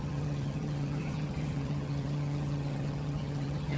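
A steady hum made of several constant tones over a background hiss, unchanging throughout.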